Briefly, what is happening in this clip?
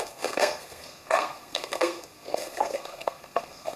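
Knife cutting through a plastic shampoo bottle to take its top off: irregular clicks, cracks and scrapes of the plastic as the blade works through it.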